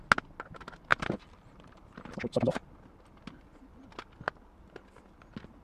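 Clicks and knocks from handling the hard plastic case of a jump starter while its screws are being taken out. There are two sharp clicks within the first second or so, then lighter scattered ticks as the unit is turned over.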